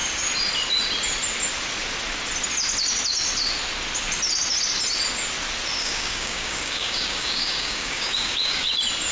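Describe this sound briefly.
Small birds chirping, with many short high-pitched calls and trills overlapping over a faint hiss.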